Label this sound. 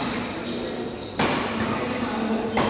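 badminton racket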